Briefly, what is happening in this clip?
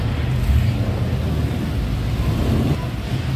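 Performance car engines rumbling at low speed as cars drive slowly past one after another, with occasional revs.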